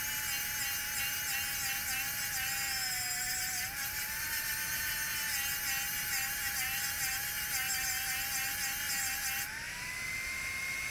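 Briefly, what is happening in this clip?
Electric angle grinder grinding steel.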